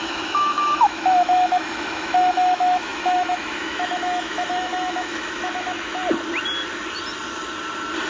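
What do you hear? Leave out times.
A solid-state-converted BC-455-B shortwave receiver is tuned across the band and played through an amplified speaker. Static hiss runs throughout, whistles sweep up and down in pitch as the dial passes signals, and Morse code signals beep on and off at several different pitches.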